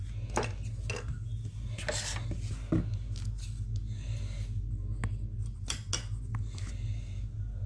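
Light scrapes, rubs and clicks of a makeup brush being swirled and tapped in a powder blush palette, with one sharper tap midway, over a steady low hum.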